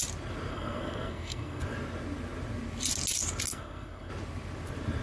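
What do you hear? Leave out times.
Australian 20-cent coins clicking and clinking as they are picked from a roll and handled in the fingers. The clicks come in three short clusters.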